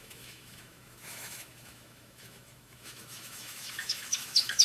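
Folded paper tissue rubbing over a laptop's processor die, wiping off old thermal paste. Faint at first, with a run of louder scratchy rubs near the end.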